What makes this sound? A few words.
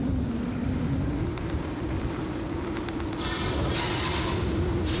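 electric scooter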